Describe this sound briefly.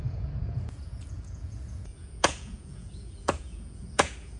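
Chicken meat being pounded with a wooden mallet on a stone slab.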